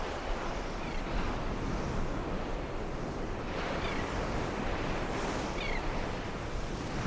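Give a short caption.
Gulf surf washing onto a sandy beach.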